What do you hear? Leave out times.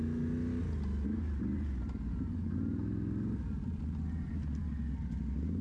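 Can-Am Renegade XMR 1000 ATV's V-twin engine running at a steady, loud throttle.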